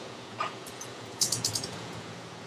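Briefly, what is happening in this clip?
Computer keyboard keystrokes in a few short bursts with pauses between them, as a phone number and a short text message are typed.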